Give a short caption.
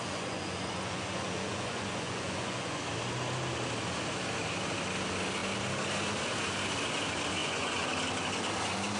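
Big engines of lifted monster mud trucks running loud and revving as they drive through a mud pit, their pitch rising and falling.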